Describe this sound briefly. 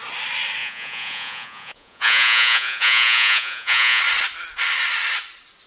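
Scarlet macaws screaming: loud, harsh, raspy squawks, sometimes in quick runs of several calls, with short pauses between bouts.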